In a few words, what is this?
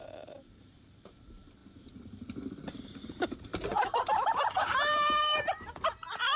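screaming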